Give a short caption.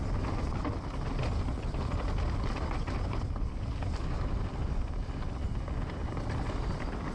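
Trek Slash 9.9 enduro mountain bike descending a dirt trail: wind rushing over the microphone and tyres rumbling over the ground, with frequent sharp clicks and knocks of the bike rattling.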